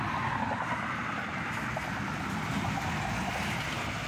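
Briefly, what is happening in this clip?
Engine noise, steady.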